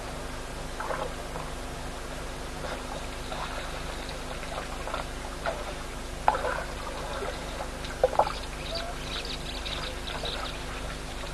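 African elephants drinking at a waterhole: water pouring and splashing from their trunks in irregular, faint bursts, the loudest a little under six and a half seconds in and again about eight seconds in.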